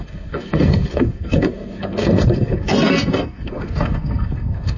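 Knocks, thumps and clatter from handling gear and a fish in a small fishing boat, with a bright rattle about three seconds in, over steady wind on the microphone.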